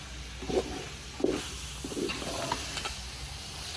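Wooden spoon stirring kachnar chicken in a metal pot, scraping and knocking against the pot's sides, over a steady sizzle from the pan. The sharpest knock comes about a second in, with lighter scrapes and taps after it.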